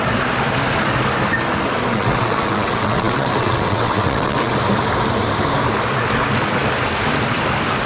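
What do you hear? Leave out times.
Steady rush of a mountain stream's flowing water running over rocks, a constant even noise.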